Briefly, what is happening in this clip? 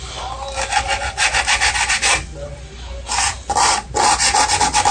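A 180-grit nail file rasping over cured polygel nail extensions, shaping them. It goes in short back-and-forth strokes, in several bursts with pauses between.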